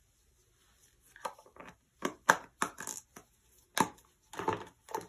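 Plastic paint cups and bottles being handled on a work table: a quick, uneven series of short knocks and clatters starting about a second in, loudest in the middle.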